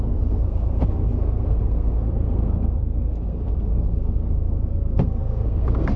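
Fishing boat's engine running underway: a steady low rumble with the rush of wind and water, and a couple of sharp knocks, the first about a second in.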